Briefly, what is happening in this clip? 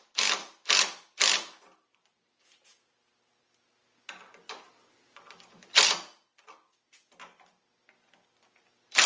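Cordless drill driving bolts into nylock nuts to tighten them down. There is one longer run of the drill.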